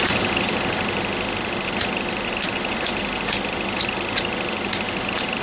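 A metal Clipper petrol lighter's flint wheel is struck over and over, giving a string of sharp clicks about twice a second, and it fails to light. The wadding has not yet soaked up enough petrol.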